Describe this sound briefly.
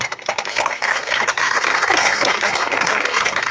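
Crowd applauding.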